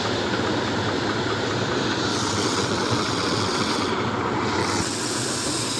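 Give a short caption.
Tractor-driven maize sheller running steadily.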